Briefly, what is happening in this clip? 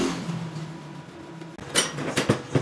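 Stainless steel parts clinking and knocking against each other and the workbench as they are handled and fitted, some clinks ringing briefly.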